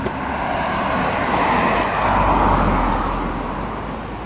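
A motor vehicle passing close by on the road. Its tyre and engine noise rises, peaks in the middle with a low rumble, and fades away.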